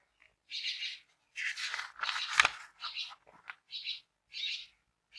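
Paper pages of a thick paperback book being turned one after another, a quick rustle about every half second, with a sharper snap of paper about two and a half seconds in.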